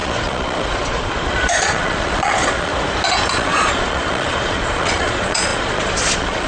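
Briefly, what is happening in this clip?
Kitchen dishes and steel utensils clinking and knocking as a stainless-steel tiffin box and bowls are handled: about seven separate sharp clinks.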